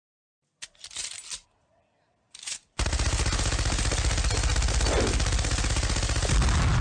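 Machine gun firing a long continuous burst of rapid shots, starting about three seconds in. Before it come two short noisy bursts.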